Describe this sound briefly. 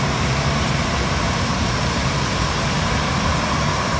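Cars idling in a queue of stopped traffic, a low steady engine hum with an even hiss over it.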